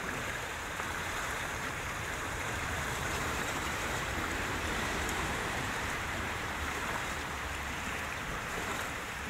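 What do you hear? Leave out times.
River water running and splashing around a dirt bike as it is pushed through the shallows, with a few faint knocks.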